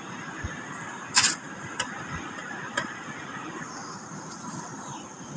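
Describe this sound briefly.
A few sharp knocks as a knife and a durian's spiky husk are handled.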